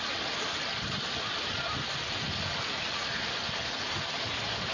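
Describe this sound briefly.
Steady rushing of running water, like a stream or small waterfall, with a few faint ticks over it.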